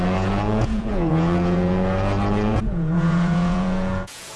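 Volkswagen Golf 7R's tuned turbocharged four-cylinder engine with a full IPE exhaust, heard from inside the cabin under hard acceleration. The engine note rises and drops sharply twice, about a second and about three seconds in, as the manual gearbox shifts up. It cuts off near the end.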